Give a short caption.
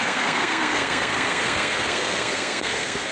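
Shallow stream running steadily over river stones, a continuous rushing.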